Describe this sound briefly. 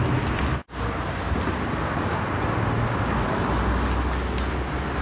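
Outdoor ambience: a steady low rumble with scattered sharp clicks and crackles from a wood fire being fed with sticks under a cooking pot.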